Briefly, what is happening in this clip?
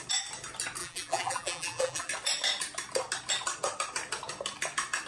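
Two eggs being beaten by hand in a small ceramic bowl.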